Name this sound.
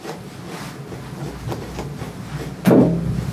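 dog brush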